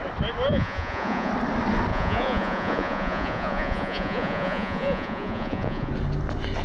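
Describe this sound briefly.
Wind buffeting a moving body-worn camera's microphone, with a runner's footfalls on a snowy road shoulder.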